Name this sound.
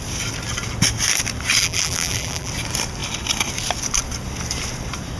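pinpointer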